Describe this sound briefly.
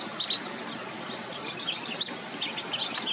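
Wild birds giving many short, high chirps in scattered quick runs over a steady outdoor hiss, with a few sharp clicks.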